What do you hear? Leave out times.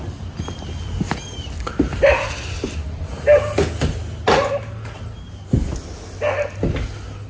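A dog yipping and whimpering now and then.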